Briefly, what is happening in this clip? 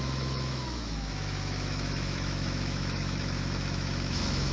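Tractor-style engine drone, running steadily.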